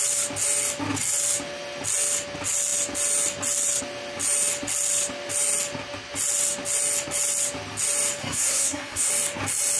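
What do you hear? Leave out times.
Homemade pen plotter filling in a pattern.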